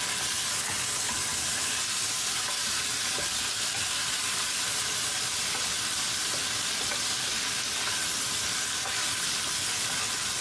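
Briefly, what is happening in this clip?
Flaked salted fish and onions sizzling in oil in a metal pan, stirred with a wooden spoon. The steady sizzle is broken by a few sharp knocks of the spoon against the pan.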